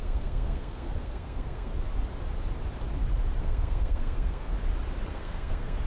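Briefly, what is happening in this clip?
Wind blowing in uneven gusts: a low rushing that swells and eases throughout, with a few faint, short high chirps over it.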